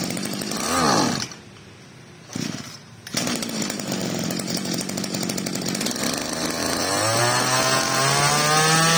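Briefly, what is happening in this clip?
Small two-stroke brush cutter engine being pull-started from cold: a few short attempts.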